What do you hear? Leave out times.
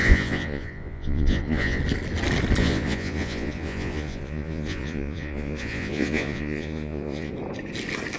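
A motor vehicle passing close by.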